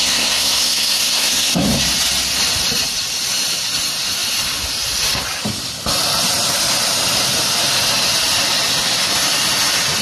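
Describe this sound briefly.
Handheld plasma cutter cutting through car-body sheet metal: a steady hiss of the air-plasma arc, stopping briefly a few times as the torch is lifted and restarted.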